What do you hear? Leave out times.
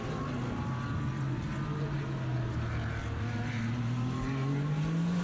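Several GT3 race cars running on a circuit, their engine notes overlapping. They rise through the gears with sharp drops at each upshift and fall away on lift-off and downshifts.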